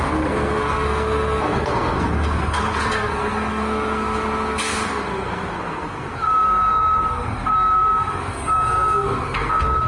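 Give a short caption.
Front-loader garbage truck running and working its hydraulic arms to pick up a dumpster.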